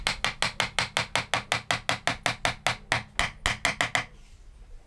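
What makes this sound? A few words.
hammer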